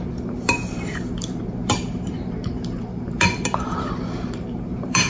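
A metal spoon clinking against a glass bowl while food is scooped out: about five sharp clinks, each with a short ring, the last two close together near the end.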